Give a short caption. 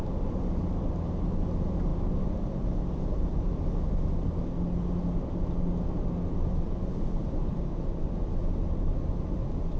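A car driving, heard from inside the cab: a steady low rumble of engine and road noise.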